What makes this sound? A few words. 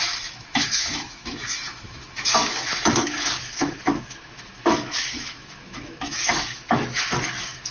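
stirring spoon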